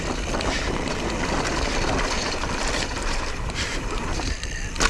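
Wind rushing over a ride-mounted camera's microphone and tyres rolling over a dirt trail as a mountain bike descends at speed, a steady loud rush with a heavy low rumble.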